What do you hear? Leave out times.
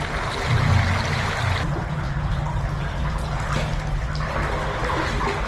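Water of an underground brook running and splashing through a culvert, a steady rush.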